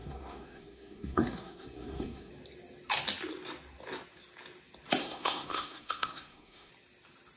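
Mouthful of crisp pani puri shells being chewed: a few sharp crunches about two and a half seconds in, then a quick run of louder crunches a little past halfway.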